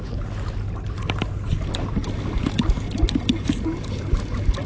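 Water lapping against a small fishing boat, with scattered light knocks and clicks over a steady low rumble.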